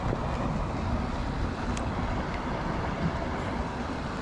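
Steady rush of flowing river water, with low wind rumble on the microphone.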